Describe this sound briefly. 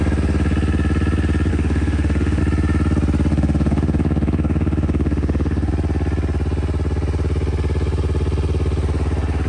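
Kawasaki Ninja 250R's parallel-twin engine idling steadily through an aftermarket slip-on silencer.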